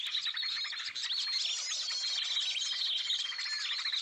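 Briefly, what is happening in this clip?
A bird-lure (pikat) recording of a noisy flock of small songbirds: a dense, unbroken chatter of chirps and trills.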